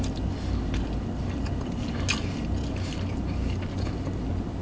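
A person chewing a mouthful of bacon, egg and cheese sandwich, over a steady low hum, with one short click a little over two seconds in.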